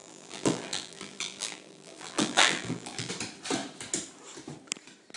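Small dog spinning on a wooden floor: a busy run of quick clicks and scuffs from its claws on the boards, mixed with short vocal sounds from the dog. The sound cuts off suddenly near the end.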